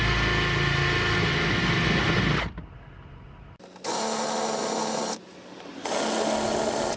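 Electric drill drilling out the aluminium rivets that hold a factory car-door speaker. It runs in three goes: a long run that stops near three seconds in, then two shorter runs about a second apart.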